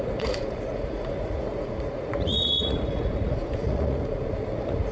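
Referee's whistle: one short, steady blast about two and a half seconds in. Before it, about half a second in, a single sharp smack, over low background noise.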